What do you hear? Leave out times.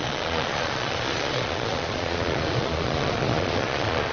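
Boeing 737-300 freighter's CFM56 turbofan engines running loud and steady at high power as the jet rolls down the runway for take-off.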